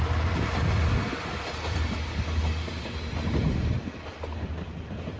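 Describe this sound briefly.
Passenger train passing close by: a low steady drone from its running gear under a rushing rumble, with the clickety-clack of wheels over rail joints.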